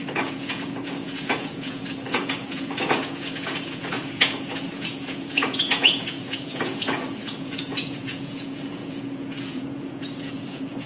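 Paper towel wiping and rubbing over the blanket cylinder of a small offset press, heard as irregular scrapes, rustles and light knocks, over a steady machine hum.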